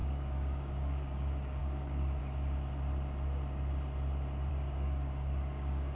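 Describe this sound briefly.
Diesel engines of a tracked mini excavator and a Bobcat tracked loader running steadily at work, a continuous low hum.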